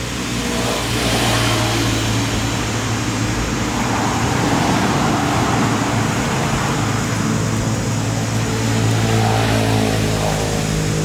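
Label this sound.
vehicle engine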